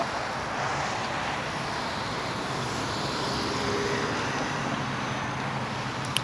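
Inline skate wheels rolling steadily over rough asphalt: a continuous, even rolling noise.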